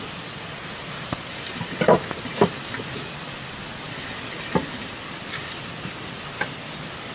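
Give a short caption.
Irregular sharp knocks, like tools striking wood, about eight of them with uneven gaps.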